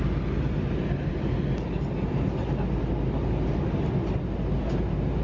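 Airliner cabin noise in flight: a steady, loud low roar of the engines and airflow heard from a window seat, cutting off abruptly near the end.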